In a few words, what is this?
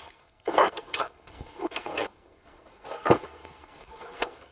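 bench vise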